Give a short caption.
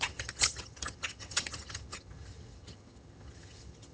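Glossy slime squeezed and folded by hand.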